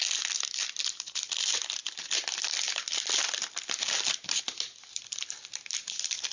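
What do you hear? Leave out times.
Metallic foil trading-card pack being torn open and crinkled by hand.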